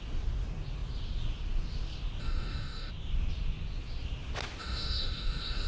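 A single sharp click of a 6-iron striking a golf ball about four and a half seconds in, over a steady low rumble of wind on the microphone.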